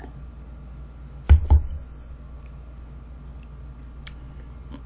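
A plastic drinking cup set down on a table with two quick, heavy knocks about a second in. Small sticky clicks and squishes follow as bare fingers work through rice and cheese-covered fried chicken.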